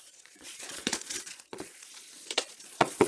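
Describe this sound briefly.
Plastic wrapping on sealed trading-card hobby boxes being torn and crumpled, with crackling and sharp knocks as the boxes and packs are handled and set down.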